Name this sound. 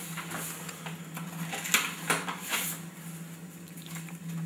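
paper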